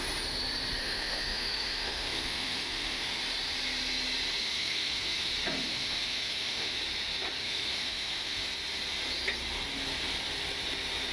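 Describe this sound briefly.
Rollback tow truck's wheel-lift hydraulics lowering a towed truck's wheels to the ground: a steady hiss and faint high whine over the running truck engine.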